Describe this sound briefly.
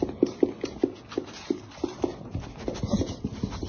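Beagles panting in quick, short breaths, with faint scratchy rustling.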